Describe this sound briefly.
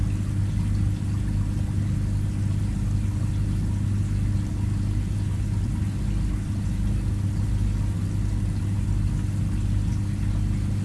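Aquarium filter pump humming steadily, with water pouring and trickling.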